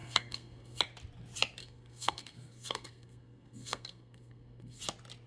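Pokémon trading cards being flipped one at a time from the front to the back of a handheld stack, each card giving a short snap, seven in all at roughly one every half second to second. A faint steady low hum runs underneath.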